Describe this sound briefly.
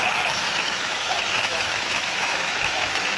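Battery-powered toy train on plastic track, its motor, gears and wheels running loudly and steadily with a rattle right at the camera it carries.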